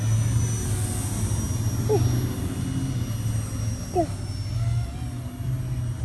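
High, thin, steady whine of a small electric radio-controlled model aircraft's motor in flight, drifting slightly lower in pitch, over a low rumble of wind on the microphone, with faint distant voices.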